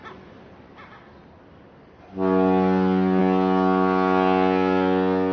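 Boat horn sounding one long, steady, deep blast that starts about two seconds in, after the fading tail of an earlier blast.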